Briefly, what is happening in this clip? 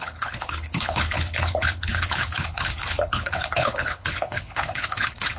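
Three raw eggs being beaten by hand in a glass mixing bowl: rapid, steady clicking of the utensil against the glass.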